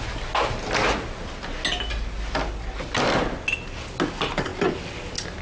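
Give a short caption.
Kitchen dishes clattering as a cabinet door, a mug and a glass coffee carafe are handled: a dozen or so separate clinks and knocks.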